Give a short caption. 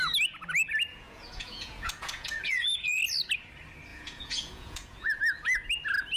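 White-rumped shama (murai batu) calling in an aggressive 'fighter' style: rapid runs of short, sharp, hooked whistled notes and down-sweeping calls.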